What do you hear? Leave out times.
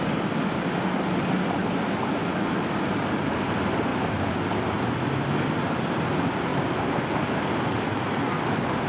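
Škoda 19T low-floor tram crossing a junction: steel wheels clacking over the rail joints and squealing on the track.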